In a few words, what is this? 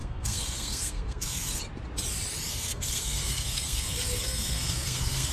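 spray paint can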